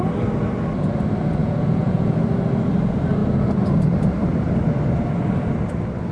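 Engine and road noise of a moving vehicle heard from inside it: a steady low drone under a constant rushing noise.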